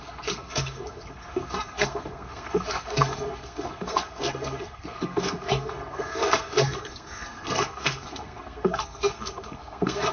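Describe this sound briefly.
Yogurt being churned into butter with a hand-driven wooden churn: the thick liquid sloshing and splashing in the vessel with quick, repeated strokes.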